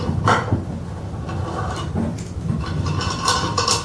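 A 10 mm ratchet backing out a small brass blocking plug from a turbo charge pipe: a sharp click about half a second in, then a run of quick ratchet clicks and light metal clinks near the end.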